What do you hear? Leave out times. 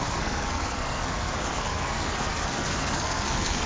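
Water fountain running: water falling from tall black stone pillars and spilling over stepped cascades into a shallow pool, a steady splashing hiss.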